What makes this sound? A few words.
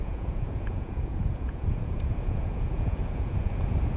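wind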